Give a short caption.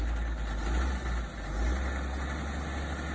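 Wheel loader's diesel engine running as the machine moves and works its bucket, a steady low rumble that grows louder and softer in stretches.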